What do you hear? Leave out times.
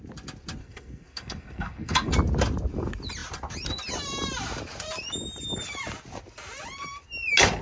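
Metal cab door and window of a JCB 3DX backhoe loader being opened and shut: scattered clanks and knocks, a few heavy thuds, and several short high squeaks of hinges and sliding frames.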